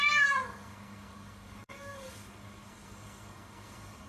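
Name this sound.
cat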